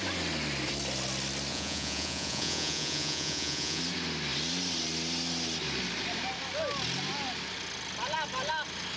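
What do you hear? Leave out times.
A loaded truck's engine revving repeatedly, its pitch rising and falling again and again, as it strains to get across a broken stretch of dirt road; the attempt fails.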